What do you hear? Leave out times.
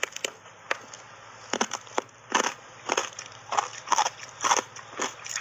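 Hard reshaped ice coated in matcha powder crunching as it is bitten and chewed in big bites: many sharp crunches in quick succession.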